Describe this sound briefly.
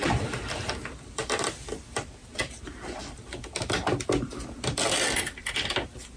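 A domestic sewing machine stitching a zipper onto glitter vinyl in short runs.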